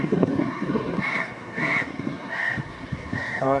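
A crow cawing repeatedly, about six caws spaced a little over half a second apart, over a low background murmur.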